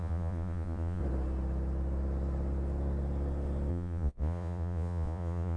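A vehicle engine running steadily, a deep rumble with a steady hum over it. The sound cuts out for an instant a little over three and a half seconds in and comes back with a slightly different hum.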